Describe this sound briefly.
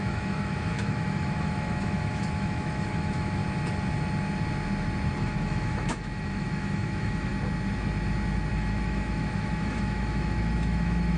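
Steady cabin noise inside a Boeing 787-9 airliner during pushback: an even air-conditioning hum with a few thin steady whine tones over a low rumble.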